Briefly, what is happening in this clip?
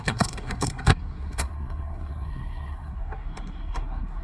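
Scattered clicks and small metal ticks of a screwdriver backing out the screws that hold a factory CD player in a truck dash, over a steady low hum.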